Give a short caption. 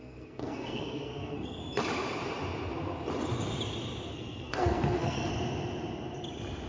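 Badminton rally in a reverberant sports hall: a few sharp racket strikes on the shuttlecock.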